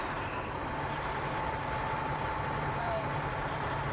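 Detroit Diesel Series 60 inline-six diesel in a 1997 Freightliner FLD120 semi truck idling steadily just after being started with the push button, with a faint steady high tone over the engine noise.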